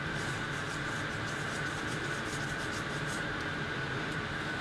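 Light, quick rubbing strokes on a glass sheet as the laser-engraved surface is cleaned off, about three strokes a second, stopping with a small tick about two-thirds of the way in. A steady hiss and faint high hum sit underneath.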